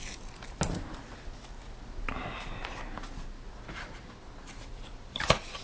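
Handling of a black cardboard box and its insert: faint rustling, a short scraping slide about two seconds in, and a few sharp clicks, the loudest about half a second in and near the end.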